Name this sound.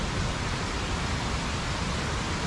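fountain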